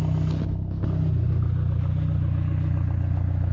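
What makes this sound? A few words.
car engine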